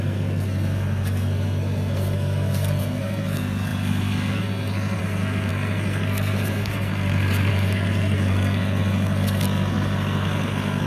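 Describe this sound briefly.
Mini excavator's diesel engine running steadily with a deep hum.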